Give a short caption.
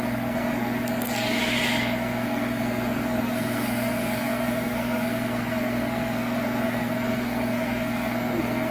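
A steady low electrical hum, like a household appliance or fan.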